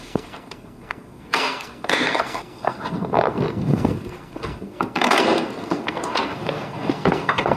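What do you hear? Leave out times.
Handling noise from a Onewheel electric board being gripped, lifted by its handle and carried: scattered knocks, clacks and rustling.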